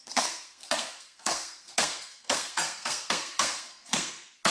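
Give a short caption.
Clogging shoe taps striking a hard tile floor in quick, rhythmic clicking steps.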